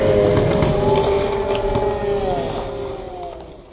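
Skateboard wheels rolling on asphalt after a landing, a low rumble under a steady, slightly wavering droning tone. Both fade out near the end.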